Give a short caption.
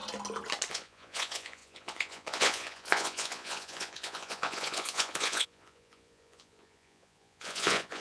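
Sharp clicks of dishes on a table.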